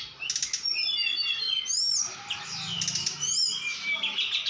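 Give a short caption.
Brown-chested jungle flycatcher singing fast, varied whistled phrases and chirps, with a few sharp clicks among them. It is singing back at a rival flycatcher.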